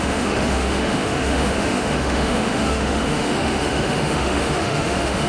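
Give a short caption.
Marine diesel engine running steadily in a tugboat's engine room: a loud, even machinery din.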